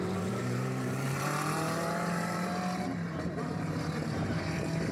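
Dirt-track race car engine accelerating hard as it pulls away, climbing in pitch, dropping at a gear change about three seconds in, then climbing again.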